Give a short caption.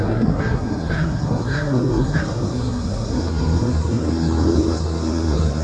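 Street ambience with a low, steady rumble.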